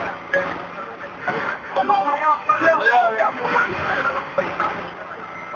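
Indistinct voices of people talking, loudest and busiest in the middle, over a steady background rush of noise.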